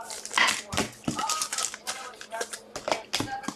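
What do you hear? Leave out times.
Trading cards handled and shuffled, with scattered sharp clicks.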